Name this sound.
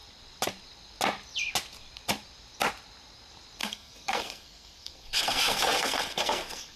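wood chopping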